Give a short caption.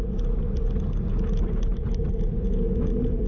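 Steady wind rush and road rumble on a camera riding on a bicycle at about 37 km/h, with constant small rattles and ticks from the bike and mount.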